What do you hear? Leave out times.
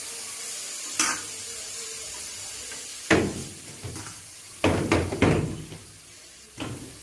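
Ghee sizzling steadily in a steel kadhai.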